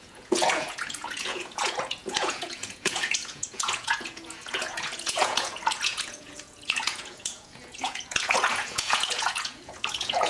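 A baby splashing and slapping bathwater with her hands in a plastic infant bathtub: an irregular run of splashes, with a few short lulls.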